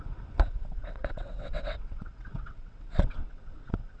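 Sharp knocks and rattling ticks from a spinning rod and reel being worked against a hooked barracuda. The three loudest knocks come about half a second, three seconds and four seconds in, over a low rumble of wind on the microphone.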